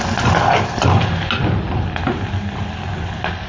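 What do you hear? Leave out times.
Sliced onions and green chillies sizzling in hot oil in an earthenware clay pot, stirred with a metal slotted spoon that scrapes and knocks against the pot at irregular intervals.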